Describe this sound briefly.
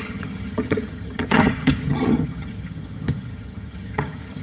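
Knocks, clicks and rustling of equipment being handled on a lectern, picked up close by the lectern microphone.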